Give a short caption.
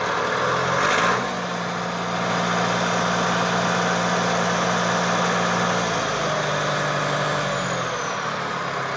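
Farm tractor's diesel engine working across a field, its pitch stepping up and dropping back several times as the throttle changes.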